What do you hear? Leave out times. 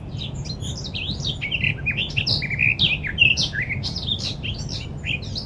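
A songbird singing long phrases of rapid, high twittering notes.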